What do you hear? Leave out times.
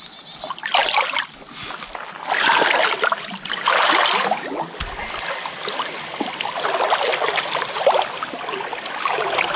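River water sloshing and swishing around a wader's legs in irregular bursts as he moves through the current.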